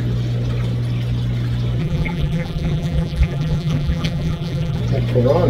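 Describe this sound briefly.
Saltwater aquarium equipment running: a steady low hum from the pump and powerhead, with water trickling and bubbling.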